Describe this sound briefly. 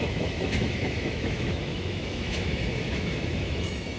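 Freight train approaching and rolling past.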